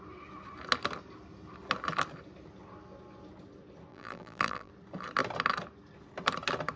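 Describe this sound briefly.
Toy front-loading washing machine running a wash cycle: a rattling whir from its drum and small motor.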